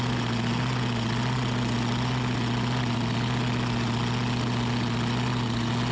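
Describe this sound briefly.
Twin blown alcohol Chevy V8s (small-block and big-block) of a front-engine dragster idling steadily.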